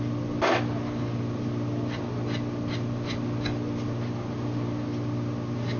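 Fingertips rubbing pigment into the kolrosed lines of a wooden spoon: one loud brief scrape about half a second in, then faint short rubbing strokes about two or three a second, over a steady low hum.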